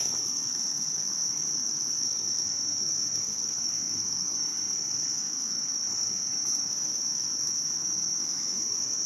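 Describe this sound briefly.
A steady, high-pitched insect drone, unbroken and even in level, with a few faint clicks.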